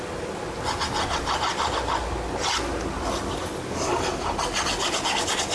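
Fine-tip plastic glue bottle's nozzle scratching across the back of a paper square as glue is laid on, in two faint runs of quick rasping strokes, one about a second in and one near the end.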